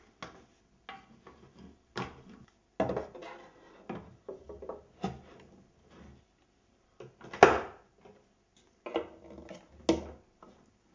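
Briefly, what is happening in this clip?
Wooden parts of a flat-pack rocking horse knocking, clicking and scraping as panels are slotted together and a wooden dowel and peg are pushed into place. A string of separate knocks.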